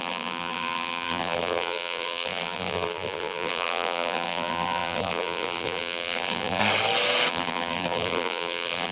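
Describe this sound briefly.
JR Forza 450 radio-controlled helicopter in flight, its rotor and motor making a steady high whine that rises and falls in pitch as it manoeuvres.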